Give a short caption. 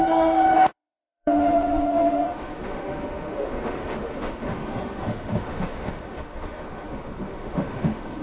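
Indian Railways EMU local train at speed, heard from the open doorway.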